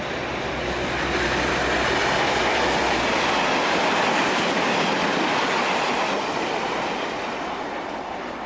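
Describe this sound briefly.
A run of Irish Rail GM diesel locomotives passing at speed, one after another: a low, steady engine drone with the wheels running over the rails.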